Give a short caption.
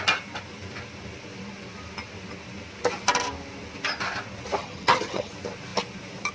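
Metal wok ladle scraping and knocking against a metal wok while stirring chunks of pork leg: about a dozen irregular scrapes and clinks, a few with a short metallic ring.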